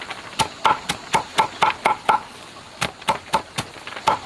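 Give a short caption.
A hand tool strikes wood or bamboo over and over, fast, in runs of several blows with short pauses between them. Each blow carries a brief ringing note.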